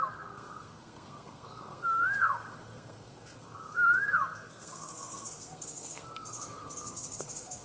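A whistled animal call that rises and then drops sharply is repeated about every two seconds, with softer flat notes between the calls. From about halfway in, insects chirp in rapid high pulses. The sound cuts off abruptly just before the end.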